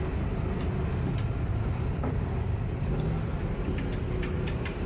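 Steady low rumble of street traffic, with a few light clicks near the end from a hand tool gently tightening the tappet cover bolts on the Alto's engine.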